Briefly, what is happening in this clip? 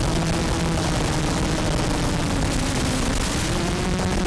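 Zabo 250 quadcopter's motors and 5x4 carbon fiber props whining in flight under a steady hiss of wind and air rush.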